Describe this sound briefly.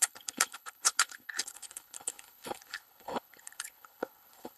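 Oil filter cutter slicing open the steel can of an ACDelco oil filter as the can is turned against the cutting wheel.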